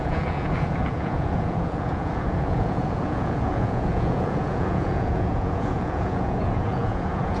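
Steady low rumble of street traffic, motorcycles among it, heard from a fat bike rolling along the road.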